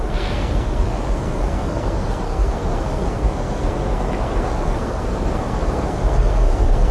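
Steady rush of a small forest creek cascading over rocks, with a low rumble underneath and a few faint high chirps.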